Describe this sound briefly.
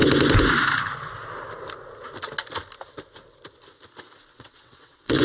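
Bursts of automatic gunfire.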